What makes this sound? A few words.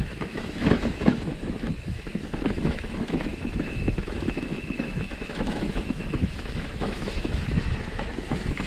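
wind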